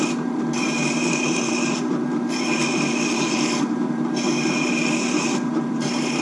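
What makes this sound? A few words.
drill press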